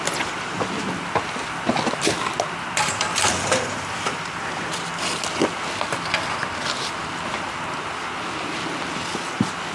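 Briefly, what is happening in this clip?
Light metallic clicks and clinks, scattered and irregular, as steel coil-spring electric fence gates are stretched across an opening and hooked up, with footsteps on soft dirt, over a steady outdoor hiss.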